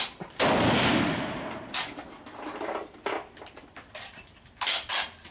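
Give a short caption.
Rifle shots on a firing range.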